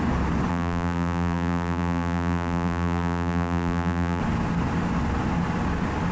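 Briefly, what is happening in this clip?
Steady background hum and hiss of room noise, even throughout, with a low hum and a faint steady tone and no distinct events.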